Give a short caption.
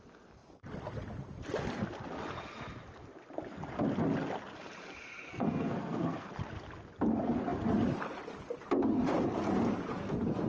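Wooden oar pulling through calm water beside a small rowboat.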